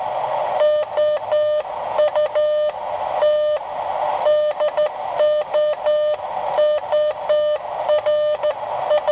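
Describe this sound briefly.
Morse code sent on a WB9LPU GoBug semiautomatic 'bug' key, heard as a steady mid-pitched sidetone beep keyed on and off in dits and dahs.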